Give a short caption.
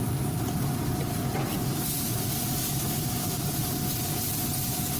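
Steady hum and rush of a running pellet grill, with scattered sharp clicks of metal tongs as ribs are handled on the grate.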